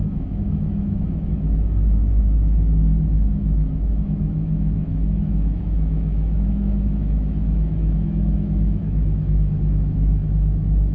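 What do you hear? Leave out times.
Daihatsu Wake kei car driving slowly onto a car ferry, heard from inside the cabin: a steady low rumble.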